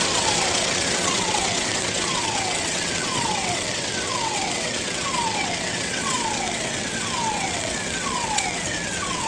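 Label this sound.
warning alarm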